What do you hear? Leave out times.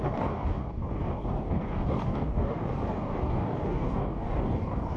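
Strong wind buffeting the microphone.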